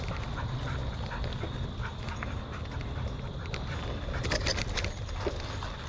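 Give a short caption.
Mountain bike rolling fast over a dirt trail: a steady rumble of tyres and wind on the action camera's microphone, with the bike rattling and clicking over bumps and roots.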